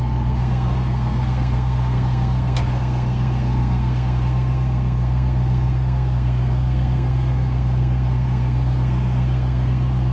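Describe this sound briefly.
LS3 V8 engine of a swapped Mazda Miata, heard from inside the cabin, idling steadily.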